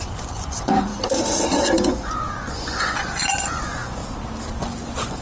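Short scraping strokes of a knife blade shaving a stick of wood, in a few quick bursts, with a crow cawing in the background.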